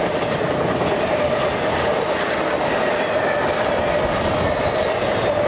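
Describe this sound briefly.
Intermodal freight train of double-stack well cars rolling past close by: a steady, loud rumble and rattle of wheels on rail, with one held squeal running through it.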